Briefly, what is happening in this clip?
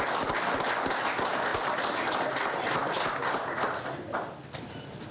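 Audience applauding.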